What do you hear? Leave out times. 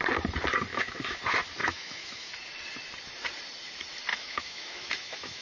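Footsteps on a rocky forest trail.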